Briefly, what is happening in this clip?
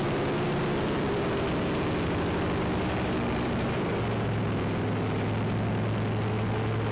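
Ducati Desmosedici RR's 989 cc desmodromic V4 engine running on a stand, very loud.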